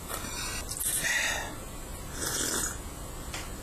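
A person breathing heavily through the nose while chewing a tough mouthful, with two breathy rushes about a second in and again near the three-second mark.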